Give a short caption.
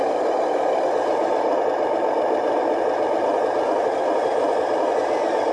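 Radio-controlled 12-wheel dump truck running: a steady mechanical whir with a light rattle.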